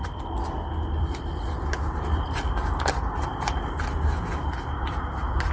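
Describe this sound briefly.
Tabby kitten eating from a plastic food pouch held in a hand: scattered crinkles of the pouch and small clicks of chewing and licking, with a faint steady high tone underneath.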